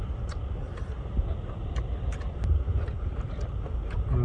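Low wind rumble on the microphone with a few faint clicks, and a short hummed man's voice near the end.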